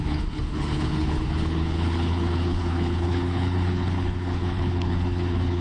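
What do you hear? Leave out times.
Fendt 820 tractor's six-cylinder diesel engine running under load as it pulls a reversible plough through the ground.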